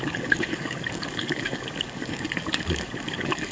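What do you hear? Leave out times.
Underwater sound on a scuba dive.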